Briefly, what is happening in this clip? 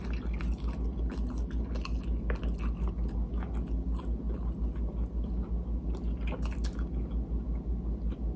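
Two people chewing breaded, sauce-dipped chicken bites: faint crunches and wet mouth clicks scattered throughout, over a low steady hum.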